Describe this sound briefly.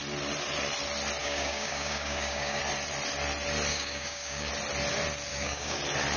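Pressure washer running steadily: the motor and pump hum under the hiss of the high-pressure water jet spraying onto a car's wheel arch, tyre and side step.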